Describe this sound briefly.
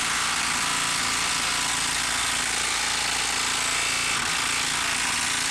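Milwaukee M12 brushed 12-volt impact driver hammering steadily without a break as it drives a 4.5-inch lag screw into a log, its impact mechanism working under heavy load.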